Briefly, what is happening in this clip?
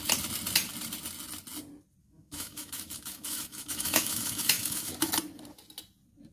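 Sewing machine stitching fabric: two runs of fast, even needle clatter.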